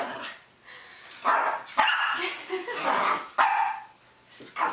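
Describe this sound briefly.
Small terrier puppy barking repeatedly in short sharp bunches with brief pauses between: alarm barking at an unfamiliar metal bird ornament.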